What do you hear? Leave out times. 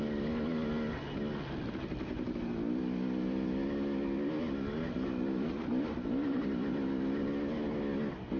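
KTM two-stroke dirt bike engine running under load, its pitch rising and falling as the throttle is worked and gears change.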